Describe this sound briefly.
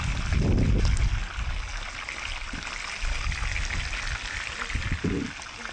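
Whole fish, a papio among them, sizzling as they shallow-fry in hot oil in a frying pan.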